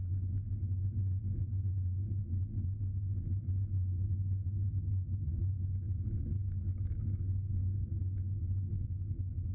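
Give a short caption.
A steady, loud low rumble with no change in level, with faint scattered ticks over it.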